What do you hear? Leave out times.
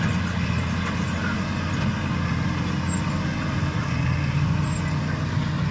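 Massey Ferguson 6485 Dyna-6's six-cylinder diesel engine running steadily under load while it pulls and drives a Krone Big Pack 1270 square baler picking up hay.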